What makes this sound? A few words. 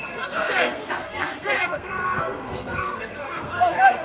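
whistle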